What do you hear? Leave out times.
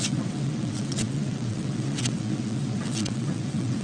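Stylus tapping and sliding on a tablet screen while handwriting.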